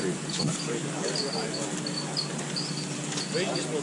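Insects chirping in the background: short high chirps repeating irregularly, with faint distant voices and a brief sharp sound about half a second in.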